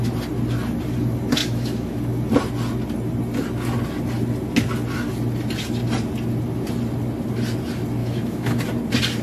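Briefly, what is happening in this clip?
Knife cutting raw chicken thighs into cubes on a cutting board: irregular light taps of the blade against the board, over a steady low hum.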